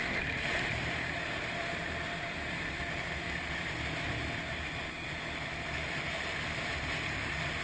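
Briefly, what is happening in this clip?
ATV engine running steadily while riding along a gravel trail, mixed with a rush of wind on the microphone.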